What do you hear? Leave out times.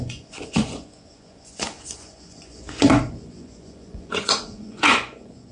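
Small cardboard retail boxes and their packaging handled and set down on a wooden table: a scatter of short taps, knocks and rustles, about eight in all.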